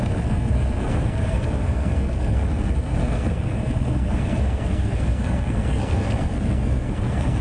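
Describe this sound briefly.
Passenger train running steadily at speed, heard from inside the carriage: an even, continuous low rumble of wheels on rails and running gear.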